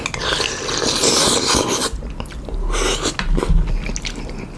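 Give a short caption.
Close-up eating sounds of noodle soup.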